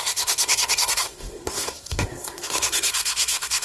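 Ink blending tool's foam pad rubbed quickly back and forth along the edge of a paper tag, inking its edge. It is a faint, fast scrubbing in two spells of about a second each, the second starting near the middle.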